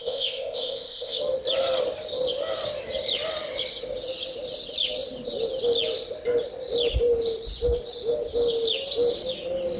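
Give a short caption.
Many small birds chirping rapidly and continuously in short, high chirps, over a low, steady wavering tone.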